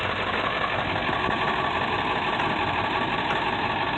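A vehicle engine idling steadily, with a single short click about one and a half seconds in.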